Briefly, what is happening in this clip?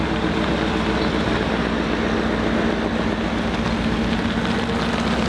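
Scania R143E 500's V8 diesel engine running with straight pipes as the truck pulls a wide load.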